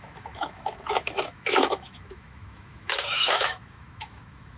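A small folding backpacking gas stove being handled and set down on a camp table: a run of light metal clinks and rattles, a sharp clatter just under two seconds in, and a longer rustling scrape at about three seconds.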